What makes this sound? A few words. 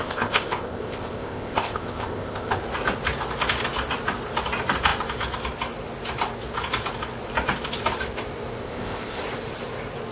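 clicking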